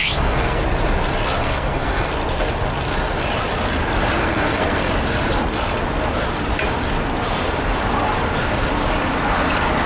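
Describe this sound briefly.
Street noise heard while riding a bicycle through city streets: steady road and wind noise.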